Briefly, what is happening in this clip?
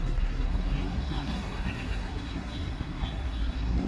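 Busy street traffic: vehicle engines revving as they pass, with short horn toots.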